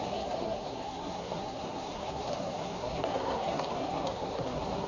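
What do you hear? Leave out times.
Close handling of a plastic bucket and nest sticks.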